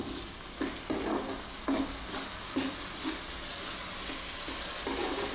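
Onion and ginger-garlic paste frying in oil with a steady sizzle, while a spoon stirs and scrapes the pot in a series of short knocks.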